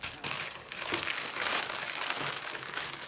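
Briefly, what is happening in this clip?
Clear plastic packaging and small zip-lock bags of diamond-painting drills crinkling as they are handled, a dense irregular crackle that starts a moment in.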